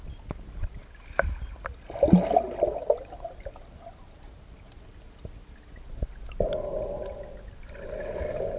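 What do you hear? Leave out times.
Swimming-pool water heard from underwater through the camera's housing: muffled gurgling and splashing from children swimming and kicking.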